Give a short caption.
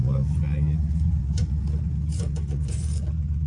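A steady low rumble.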